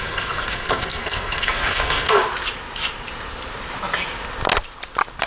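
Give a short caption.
A Chinese yam (shen yao) being peeled.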